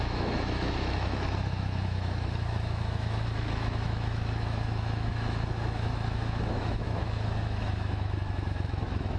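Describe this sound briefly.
KTM 690 Duke's single-cylinder engine running through an Akrapovic slip-on exhaust with a catalytic-converter bypass pipe, heard from on the bike as it is ridden.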